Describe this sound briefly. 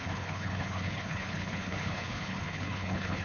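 Kubota rice combine harvester's diesel engine running steadily as it cuts and threshes rice.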